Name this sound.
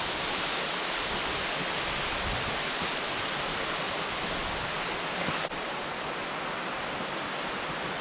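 waterfall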